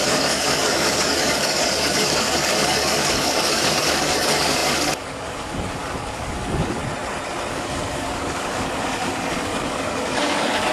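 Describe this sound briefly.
Heavy farm machinery running under load, in several clips that cut abruptly from one to the next. First a New Holland FR500 forage harvester chops maize and blows it into a forage wagon. Later comes a Deutz-Fahr Agrotron 6190 tractor with its Strautmann forage wagon on the silage clamp, and a John Deere 6175R tractor pushing silage with a maize leveller.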